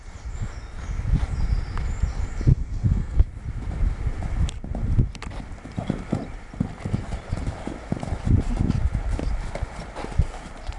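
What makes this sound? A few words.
horse hooves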